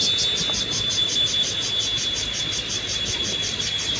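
Insects chirring faintly: a steady high whine with a rapid, even pulsing trill of about eight pulses a second.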